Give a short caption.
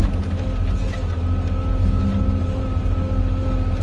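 Cat 390F L excavator's C18 diesel engine running steadily under load as the machine digs and swings, heard inside the cab.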